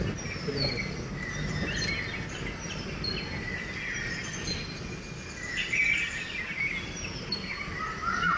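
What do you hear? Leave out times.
Wild forest birds chirping and calling over quiet woodland background.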